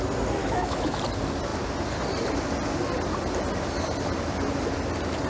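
Steady rumbling background noise with no distinct events, heaviest in the low end, with faint distant voices now and then.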